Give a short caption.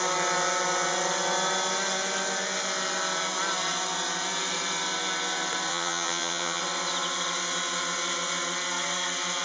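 F450 quadcopter's electric motors and propellers spinning up and lifting off.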